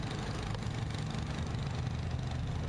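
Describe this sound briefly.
Road traffic at an intersection: car engines running close by with a steady low hum, and vehicles passing.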